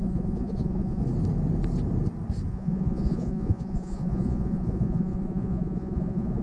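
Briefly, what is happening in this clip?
Steady cabin roar of an Airbus A350-900 in cruise, the airflow and engine noise heard from an economy seat.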